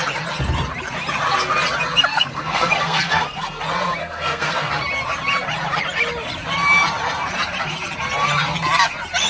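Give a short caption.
A crowded flock of domestic geese honking continuously, many voices overlapping.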